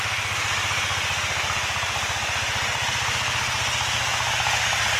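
A small engine running steadily with an even, rapid beat, over a constant hiss.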